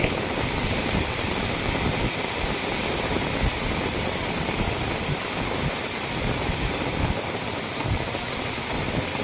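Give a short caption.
Heavy rain falling steadily on a wet road, with runoff water running along the gutter.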